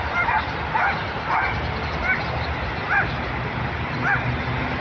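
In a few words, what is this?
dog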